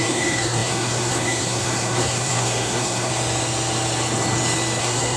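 Canister vacuum cleaner running steadily: a constant rush of air over an even motor hum, with a thin high whine held at one pitch.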